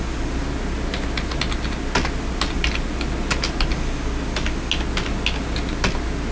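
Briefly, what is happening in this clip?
Typing on a computer keyboard.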